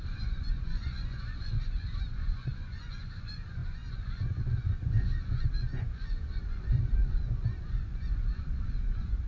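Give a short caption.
A large flock of migrating geese honking overhead, many calls overlapping into a continuous clamour, with a low rumble underneath.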